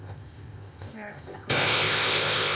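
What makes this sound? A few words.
blender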